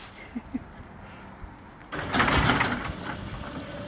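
Locking up: a rattling clatter about two seconds in, lasting about a second, after a couple of small ticks, then settling to a faint steady hum.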